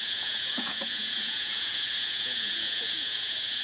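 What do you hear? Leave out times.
Steady, high-pitched drone of an insect chorus, unbroken throughout. Faint low voices come and go beneath it.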